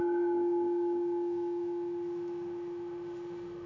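Singing bowl struck once with a mallet, ringing with one clear tone and a few fainter higher overtones. The higher overtones die away within about a second and a half, while the main tone fades slowly.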